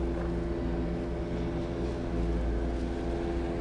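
Small fishing boat's engine running steadily out on the water, a continuous even drone.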